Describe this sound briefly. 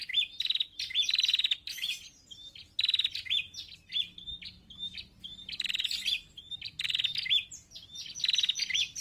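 Female prenjak calling.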